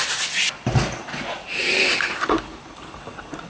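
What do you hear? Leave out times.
Wooden spoon mixing butter, sugar and flour into a cookie dough in a stainless steel mixing bowl: repeated rubbing, scraping strokes.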